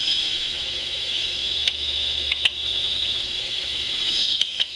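Steady hiss of compressed air escaping from a BMW R90/6 airhead cylinder pressurised to about 100 psi for a leak-down test, with a few light clicks. The leakage is very minimal, under 10%, so the rings and valves are sound.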